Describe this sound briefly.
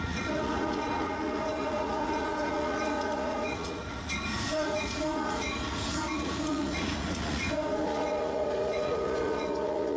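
Cleveland Commercial Railroad freight locomotive passing with a steady whine and rumble.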